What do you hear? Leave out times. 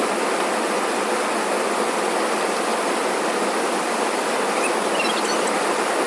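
Steady rush of a waterfall and mountain stream running high after rain.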